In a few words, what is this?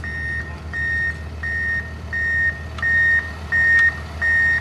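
backup alarm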